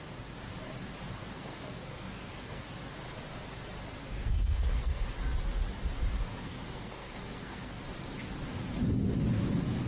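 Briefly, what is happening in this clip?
Heavy rain falling steadily, with thunder rumbling over it.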